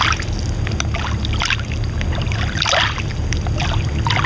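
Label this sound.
water lapping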